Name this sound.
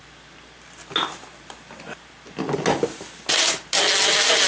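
cordless drill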